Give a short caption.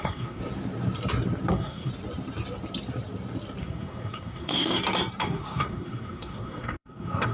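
Metal tongs clacking against a nonstick frying pan as patties shallow-fry in bubbling oil with a steady low sizzle.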